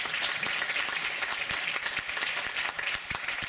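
Audience applauding: many people clapping at once, a dense steady patter of claps that thins a little towards the end.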